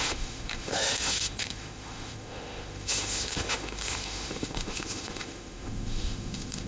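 Hands handling small plastic fishing tackle cases, rustling, with a few sharp clicks and taps. The loudest clicks come about one and a half seconds in and again near the end.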